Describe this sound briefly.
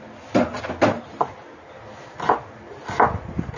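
Kitchen knife slicing a red onion on a wooden cutting board.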